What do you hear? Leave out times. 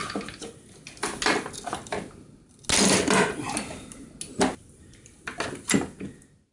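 Hand disassembly of a two-stroke chainsaw engine: knocks and clinks of metal and plastic parts being handled.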